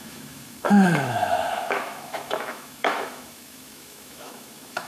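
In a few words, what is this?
groan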